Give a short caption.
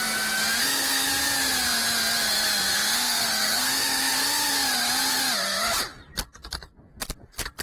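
FPV quadcopter drone's motors and propellers whining loudly, the pitch rising and falling with the throttle.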